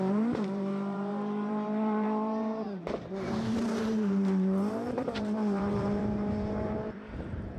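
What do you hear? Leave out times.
Rally cars at full throttle on a tarmac stage, one after another, beginning with a Citroën AX. The engines rev hard, climb in pitch through each gear and drop sharply at each gear change or lift for a corner.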